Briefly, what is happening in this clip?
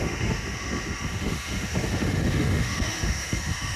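Zip-line trolley running fast along the steel cable, with a steady whirring whine, while the wind rushes and buffets against the phone's microphone.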